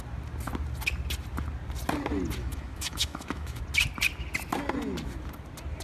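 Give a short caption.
Tennis balls struck by rackets and bouncing on a hard court in a baseline hitting drill: sharp pops.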